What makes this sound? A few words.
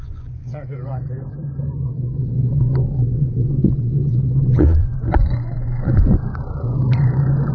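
water, outboard motor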